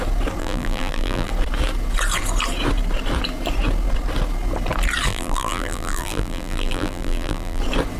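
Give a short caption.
Close-miked crunching and chewing of a mouthful of slush ice.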